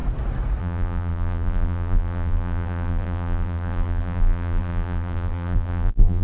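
Car driving slowly: a steady low rumble of engine and tyres, with wind buffeting the microphone. The sound cuts out for an instant near the end.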